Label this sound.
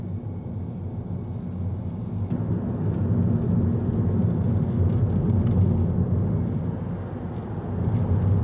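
car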